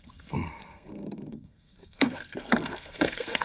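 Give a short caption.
Hooked trout splashing at the surface beside a boat as it is brought to the landing net, with sharp knocks among the splashes.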